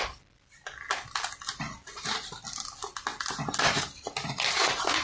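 Plastic blister packaging of a lighter two-pack crinkling and crackling as it is opened, with scattered sharp clicks; the loudest crack comes about three and a half seconds in.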